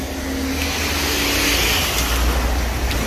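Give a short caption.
Road traffic at a railway level crossing as the barriers lift.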